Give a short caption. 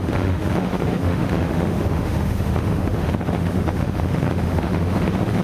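Quadcopter drone's electric motors and propellers humming steadily in flight, heard from a camera on board, with wind rushing over the microphone.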